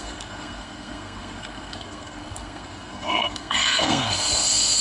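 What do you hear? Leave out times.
Close-miked eating sounds: chewing.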